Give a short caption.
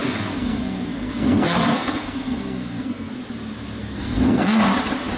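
Lamborghini Huracán's 5.2-litre V10 on its stock exhaust, revved while parked: the idle is broken by about five quick throttle blips, each rising sharply and falling back toward idle.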